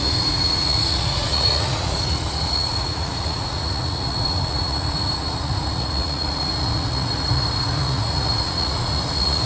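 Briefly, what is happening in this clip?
Align T-Rex 450 electric RC helicopter in flight, its brushless motor and rotors giving a steady high-pitched whine.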